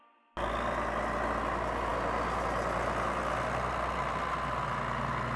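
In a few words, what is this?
tractor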